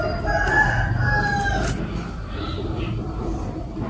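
A rooster crows once in the background, a call of nearly two seconds that falls slightly in pitch, over close-miked chewing. A sharp click sounds near the end.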